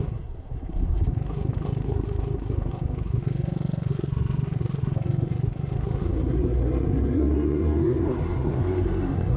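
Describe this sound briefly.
Quad bike (ATV) engine running as the four-wheeler is ridden on sand.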